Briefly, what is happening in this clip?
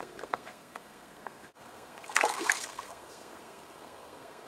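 A hooked trout splashing at the surface close to the bank while being played on a fly rod, in about four bursts of splashing.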